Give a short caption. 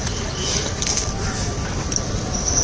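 A golden retriever sniffing at the ground.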